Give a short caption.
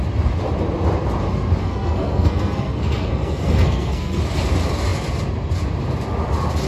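A long freight train rolling past: a steady rumble and clatter of wheels on rail.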